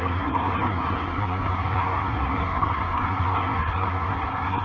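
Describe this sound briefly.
Steady outdoor background rumble and hiss, with a faint steady hum and no distinct events.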